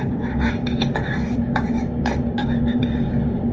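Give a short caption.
A cat eating wet food from a ceramic dish, with small sharp clicks of licking and chewing mixed with a metal spoon clinking against the dish.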